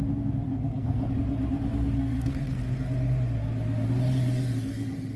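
GT race car engines running at low revs as the cars creep past close by; the engine note swells louder about two and a half seconds in as one car passes nearest, then drops back near the end.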